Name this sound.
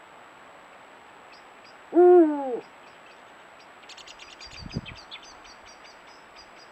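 owl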